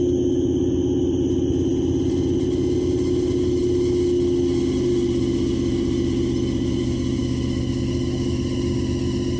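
1986 Chevrolet Caprice Classic's engine running at a steady idle after sitting unstarted for a year, easing slightly in level near the end.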